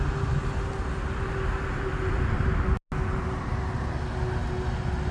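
Steady outdoor background rumble, heaviest in the low end, with a faint steady hum running through it. It drops out briefly about three seconds in and cuts off abruptly near the end.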